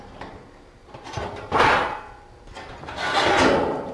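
Sheet-metal ductwork sections being slid together along a seam: two metal slides of about a second each, the first about one and a half seconds in and the second about three seconds in.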